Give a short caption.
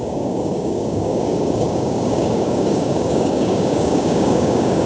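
Rough surf breaking and washing up a sandy beach.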